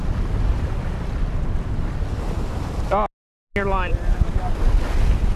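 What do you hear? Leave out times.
Heavy wind noise on the microphone over surf washing and breaking against the rocks of a jetty-like rock groin.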